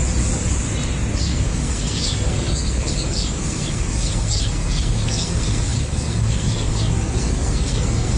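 Small birds chirping, a rapid run of short high chirps, over a steady low rumble of outdoor background noise.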